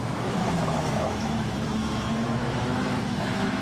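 Production sedan race cars' engines running at an even pace, with no revving, as the field slows under a caution flag on a dirt speedway.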